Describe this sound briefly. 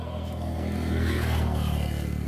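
A motorcycle passing close by.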